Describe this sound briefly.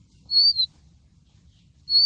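Siberian rubythroat calls played through a bird-caller speaker as a lure.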